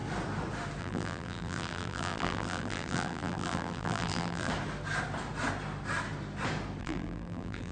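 Hand saw cutting through timber in rhythmic back-and-forth strokes, about three a second, stopping near the end.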